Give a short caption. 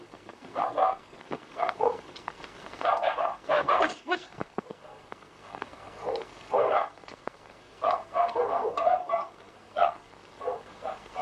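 A dog barking repeatedly in short clusters of barks.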